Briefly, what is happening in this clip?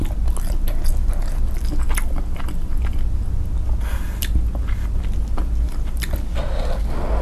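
Close-miked eating sounds of malatang.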